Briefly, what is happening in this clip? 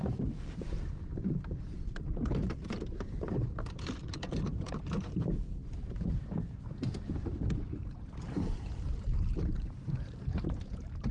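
Irregular knocks and thumps on a bass boat's deck as people move about and handle gear, over a steady low rumble of wind and water against the hull.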